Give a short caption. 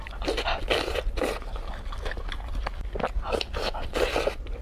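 Close-miked eating sounds of a person biting into and chewing roasted pork.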